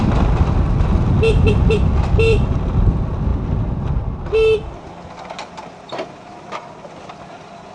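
A vehicle horn honking in short beeps: a quick run of three, single beeps around them, and one longer honk about four and a half seconds in, over a low engine rumble. The rumble drops away right after the long honk, leaving a few faint knocks.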